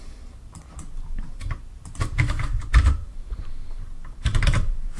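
Computer keyboard keystrokes, scattered clicks coming in short irregular bunches, as code is copied and pasted into an editor.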